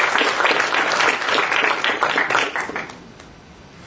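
Audience applauding: many hands clapping densely together, fading out about three seconds in.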